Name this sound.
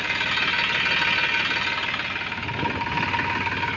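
tractor engine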